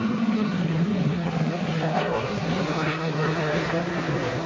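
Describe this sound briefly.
Superbike racing motorcycle engines at high revs, their pitch sweeping down and back up as the bikes brake, change gear and accelerate past.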